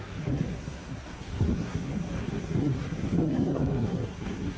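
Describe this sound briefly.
Vehicle engines running in a parking area: a steady low engine hum.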